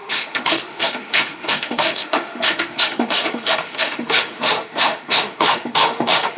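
A run of short, sharp strokes, about three a second, from a hand tool working at the ceiling: plasterboard being screwed into place by hand.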